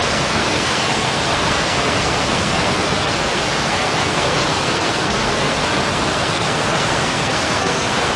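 Steady rushing roar of Waimoku Falls, a 400-foot waterfall running a little above its normal flow.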